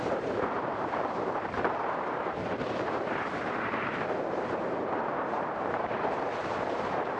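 Wind buffeting the microphone aboard a Bayliner speedboat running fast, mixed with the rush of water and spray from the hull. The noise is loud and steady, with a few brief thuds.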